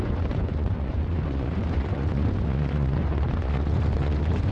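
Soyuz-2.1b rocket's first- and second-stage engines in ascent flight, a steady deep rumble with a crackly texture. The engines are running normally.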